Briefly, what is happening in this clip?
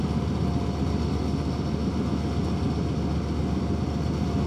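Combine harvester running steadily as it cuts and threshes rice: a steady diesel engine drone with a thin whining tone from the machinery.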